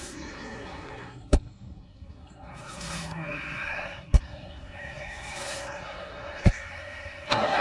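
Bleating animal calls, three of them, each a second or so long and wavering in pitch, with a sharp click after each. A loud burst of noise follows near the end.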